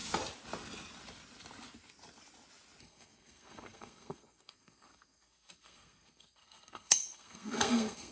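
Canvas military rucksack being handled and strapped up: fabric rustling and straps and webbing being pulled, with a sharp click near the end as a plastic buckle snaps.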